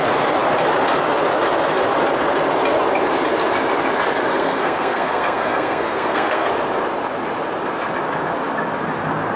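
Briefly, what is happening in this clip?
Train passing on a heritage line.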